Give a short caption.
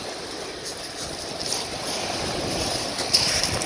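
Surf breaking and washing over a pebble beach, a steady rush of water.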